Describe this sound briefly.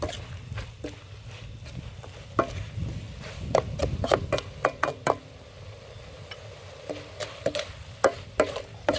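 Metal ladle stirring stir-fry in a large metal wok: irregular sharp clinks and scrapes of the ladle against the pan, in clusters.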